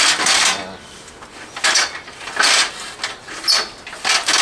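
Aluminium stepladder being handled and set in place: a run of short, uneven scraping and rattling noises, about seven in all.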